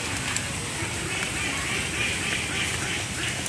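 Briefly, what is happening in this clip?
Animal calls over a steady hiss.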